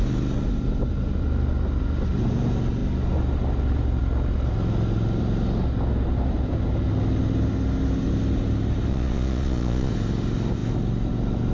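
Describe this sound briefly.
Triumph Scrambler 1200 XE's 1200 cc parallel-twin engine running while riding, its pitch shifting up and down several times with throttle and gear changes, over steady wind rush on the camera microphone.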